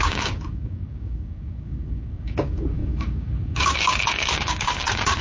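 Game dice rattling and clattering: a short flurry of clicks at the start, then a longer rapid run of clicks over the last two seconds as they are shaken and rolled.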